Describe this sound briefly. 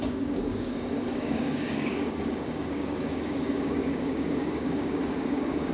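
Fryer XL-50 CNC longbed lathe running under power: a steady mechanical hum.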